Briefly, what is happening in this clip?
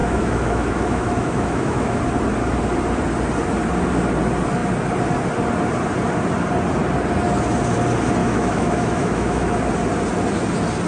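Conveyor car wash tunnel with Sonny's equipment running: water spraying from the arches and cloth wash brushes turning, over a steady machinery noise with a constant mid-pitched whine.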